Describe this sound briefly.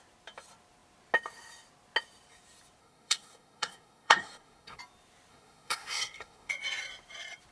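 A metal saucepan and spoon clinking and scraping against the pan and a ceramic bowl as pasta and sauce are served.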